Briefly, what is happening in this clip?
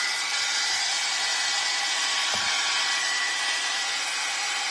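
Craft heat tool switched on and blowing steadily, with a thin high whine, as it dries wet ink on paper cards.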